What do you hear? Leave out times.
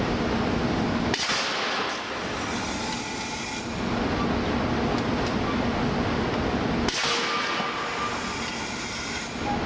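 PowerHammer Model 415 casting degating hammer running, a loud continuous rapid hammering with metallic clanging as it breaks gates off castings. The sound changes abruptly several times.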